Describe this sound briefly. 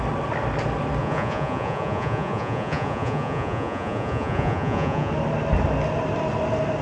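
Fireworks display heard from afar.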